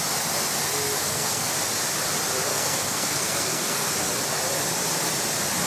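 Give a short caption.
A pressure-washer wand spraying a fine, high-pressure jet of water onto a car's bodywork, a steady hiss.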